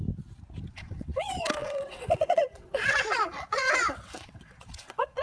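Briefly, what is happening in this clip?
A toddler's high-pitched babbling and squeals in several short bursts, with no clear words, some sweeping sharply up in pitch.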